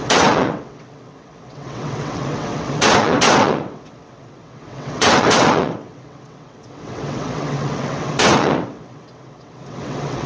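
A 9mm Arex Delta Gen 2 pistol fired six times, each shot ringing off the walls of an indoor range. There is a single shot about half a second in, then two quick pairs, then a last single shot about eight and a half seconds in.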